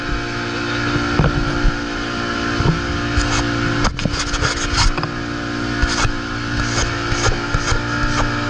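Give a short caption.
Boat engine running steadily at an even pitch, with a noisy rush and scattered sharp knocks.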